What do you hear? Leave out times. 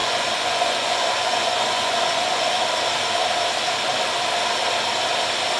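AEG Lavamat 86760 front-loading washing machine taking in water: a steady rushing hiss of water through the inlet valve, with a faint steady whine in it. It starts suddenly as the valve opens while the drum stands still.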